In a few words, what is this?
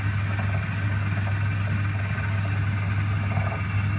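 milling machine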